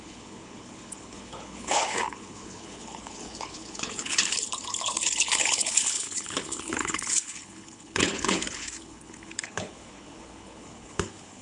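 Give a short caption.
Wet long-grain rice being tipped from a plastic bowl into a pot of tomato broth.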